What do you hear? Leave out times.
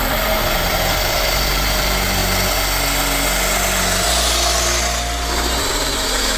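Steady electric whir of a scale RC truck's motor and geared drivetrain while it pulls a loaded trailer.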